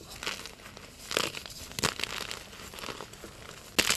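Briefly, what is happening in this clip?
Blocks of dyed gym chalk being crumbled and crushed: a dense, irregular run of crunches and crackles, with louder clusters of snaps now and then.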